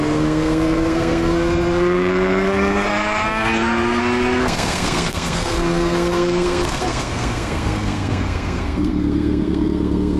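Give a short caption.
Kawasaki Z900 inline-four engine under way with wind noise.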